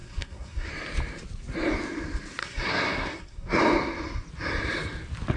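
A man breathing hard at rest close to the microphone, about one heavy breath a second: catching his breath after exertion on a hike.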